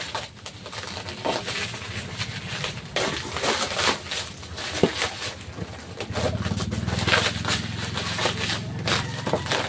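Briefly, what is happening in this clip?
Plastic bubble wrap and packing tape being peeled, torn and crumpled by hand as a parcel is opened.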